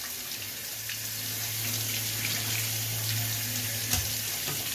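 Faucet water running onto a plastic exhaust-fan grille in a bathroom sink while a hand rubs it clean. A low steady hum sits under the water from about half a second in until near the end.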